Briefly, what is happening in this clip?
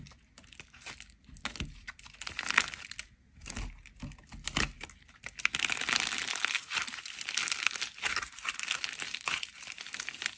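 Dried plaster clay chips cracking and crunching as they are squeezed and kneaded by hand into soft slime, a dense run of small crackles and clicks.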